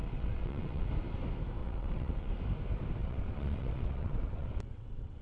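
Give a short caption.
Honda ADV160 scooter ridden on the road: dense engine, road and wind noise.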